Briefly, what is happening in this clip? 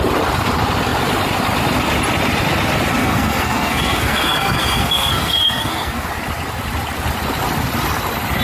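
Busy city road traffic heard while riding: engine and road noise throughout, with vehicle horns honking.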